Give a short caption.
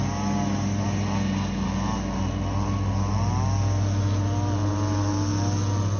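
A small engine runs steadily at a constant pitch as a stand-on mower pulls away.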